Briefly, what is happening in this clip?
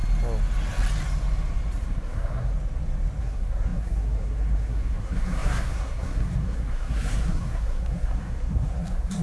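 A car's engine and road noise heard from inside the cabin while driving slowly in town traffic: a loud, steady low rumble.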